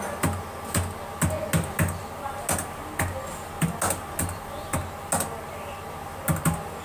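Computer keyboard keys pressed one at a time in slow, uneven typing, about two to three keystrokes a second, with a short pause about five and a half seconds in.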